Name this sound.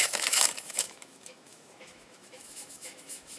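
card wrapper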